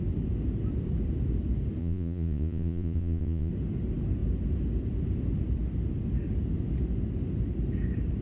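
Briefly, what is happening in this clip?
Steady low rumble inside the cabin of an Airbus A320neo in flight, from its Pratt & Whitney PW1127G geared turbofan engines.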